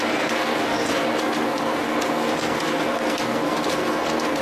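HO scale model freight train rolling past, its metal wheels clicking irregularly over rail joints above a steady low hum.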